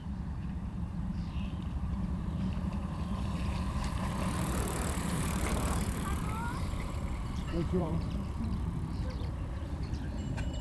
Saint-Martin-de-Ré, France - Bicycles on Ré island
Lot and lot and lot of bicycles running on the touristic path between Saint-Martin-de-Ré and Loix villages.
20 May 2018